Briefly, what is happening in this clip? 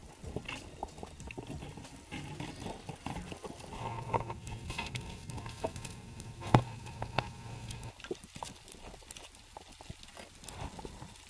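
Underwater sound heard through an action camera's housing: water sloshing and gurgling.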